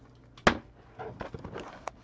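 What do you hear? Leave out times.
Sports card packs being torn open and handled.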